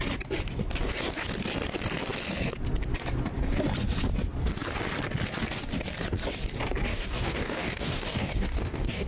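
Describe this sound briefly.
Plastic ice-cream-bar wrappers crinkling and rustling as they are torn open and the bars slid out.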